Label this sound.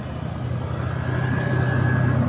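engine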